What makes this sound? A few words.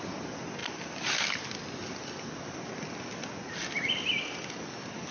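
leaf litter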